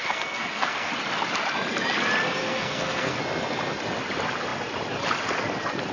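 Gusty wind rushing over the microphone, with the thin whine of the E-flite Carbon-Z Cub's electric motor and propeller sliding in pitch as the model floatplane passes low and climbs away.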